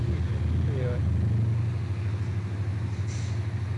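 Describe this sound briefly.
Diesel engine of a loaded 150-tonne mining haul truck running.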